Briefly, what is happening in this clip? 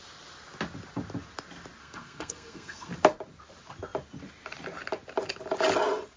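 Light knocks and clicks of a glass spice jar and a drink tumbler being handled on a wooden table.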